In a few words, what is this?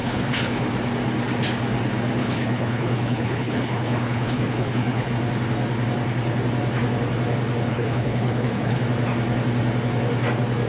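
machine hum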